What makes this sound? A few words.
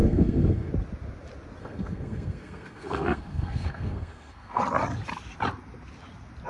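dog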